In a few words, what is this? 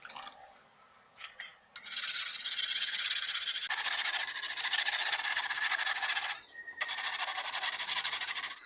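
knife sharpening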